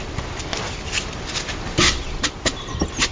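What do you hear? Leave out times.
Hand sanding a square ash leg by hand with abrasive paper: a run of short, uneven rubbing strokes on the wood.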